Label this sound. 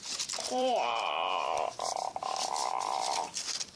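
monster roar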